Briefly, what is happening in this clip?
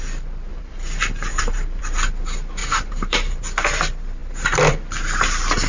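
Pages of a paper instruction booklet rustling and being turned by hand, in short scattered bursts.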